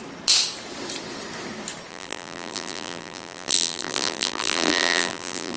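Two sharp plastic clicks about three seconds apart: the orange levers of Wago 222-series lever connectors snapping shut to clamp the earth wires. A soft rustle of wires being handled follows near the end.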